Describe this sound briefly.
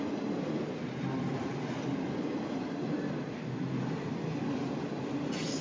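CSX autorack freight train rolling past close by: a steady rumble of wheels on rail.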